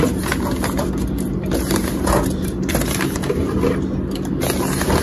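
Rustling and light clinks of aluminium beer cans being taken from a refrigerator and packed into a soft fabric cooler bag, over a steady low hum.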